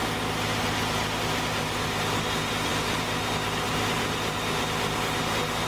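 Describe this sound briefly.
Flatbed carrier truck's diesel engine running steadily.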